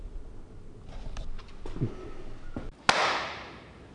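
Handheld camera being moved: small knocks and rustles, then a sudden sharp noise about three seconds in that fades away over about a second.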